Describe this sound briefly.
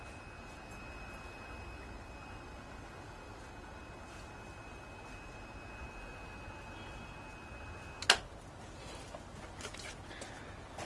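Battery-powered caulk gun running as it drives a bead of caulk along the sill.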